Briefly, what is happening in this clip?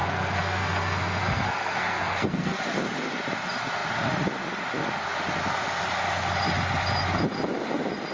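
Heavy diesel earthmoving machinery running, a steady low engine hum under a loud mechanical noise.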